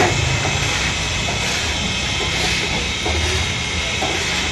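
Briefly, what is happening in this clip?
Chicken pieces deep-frying in hot oil in a karahi, a steady sizzle with occasional light crackles, over a low hum.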